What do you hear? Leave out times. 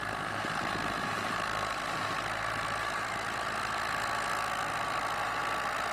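Ford 6600 tractors' three-cylinder diesel engines running steadily as they push soil with front blades.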